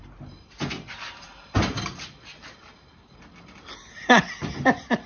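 Metal radiator shutter assembly being handled and fitted onto a radiator core, giving two sharp clanks about a second apart and then lighter rattling of the louvers.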